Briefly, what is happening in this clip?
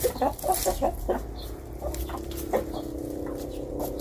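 Domestic chickens clucking: a flock of hens giving short, repeated clucks.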